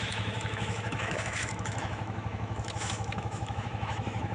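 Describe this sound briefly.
A small engine running steadily with a low hum.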